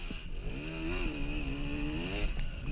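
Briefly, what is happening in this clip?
KTM EXC 300 two-stroke enduro motorcycle engine revving up and dropping off again and again as the bike is ridden hard off-road.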